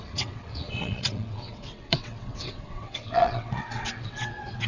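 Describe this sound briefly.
Several short animal calls, bird-like.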